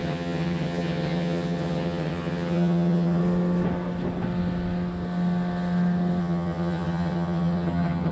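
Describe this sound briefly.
Motorboat engine running steadily while the boat is underway: a continuous even hum.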